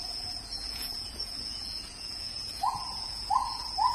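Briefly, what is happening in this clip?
A bird gives short whistled calls, each note sliding down a little in pitch.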